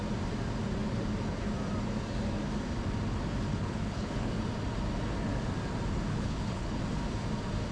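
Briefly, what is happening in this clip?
Single-engine light aircraft's piston engine and propeller droning steadily at constant power, heard from inside the cabin.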